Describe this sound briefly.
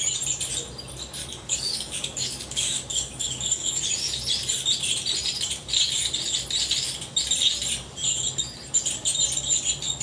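Powered dental handpiece working on a dog's teeth: a high hissing, scratchy sound that keeps stopping and starting with brief breaks, over a faint steady low hum.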